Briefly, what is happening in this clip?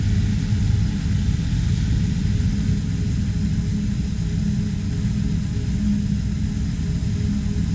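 Steady, unbroken mechanical drone with a strong low hum, running evenly throughout.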